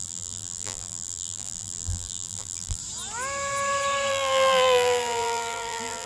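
E-flite V900 electric ducted-fan RC jet making a fast, low pass: a high fan whine comes in about three seconds in, swells to its loudest and then slides down in pitch as it goes by. Crickets chirp steadily underneath.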